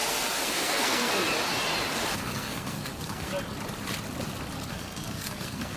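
Surf and wind noise on open sea, with faint voices. About two seconds in it changes suddenly to the steady low running of a small boat's motor with water washing against the hull.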